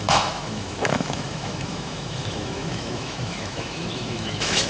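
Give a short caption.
A recurve bow shot.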